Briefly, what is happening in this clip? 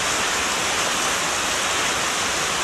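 A steady, even rushing hiss like falling water.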